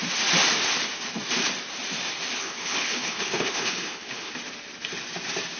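Plastic bag rustling and crinkling as it is handled, with irregular shuffling and scraping.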